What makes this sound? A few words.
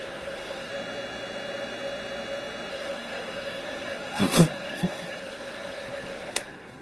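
vacuum cleaner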